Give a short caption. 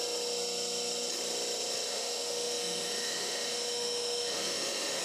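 8-inch slow-speed bench grinder running, with a steady grinding hiss over the motor's hum as the bevel of a steel skew chisel is held against its CBN wheel.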